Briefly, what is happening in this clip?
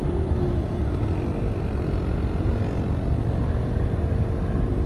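Steady low engine rumble carrying across the water from passing patrol ships.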